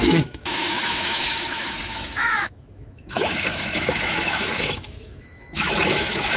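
Water splashing as it is poured from a glass into an aluminium cooking pot over rice and cumin seeds, in three spells of one to two seconds with short breaks between.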